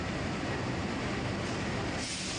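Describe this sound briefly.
Diesel locomotive hauling a passenger train slowly into a station, its engine rumbling with the wheels running on the rails.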